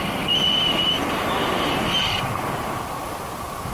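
Wind rushing over the camera microphone as a tandem paraglider flies. A high steady tone sounds about half a second in for under a second, with a shorter, weaker one about two seconds in.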